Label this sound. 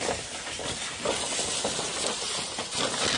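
bamboo poles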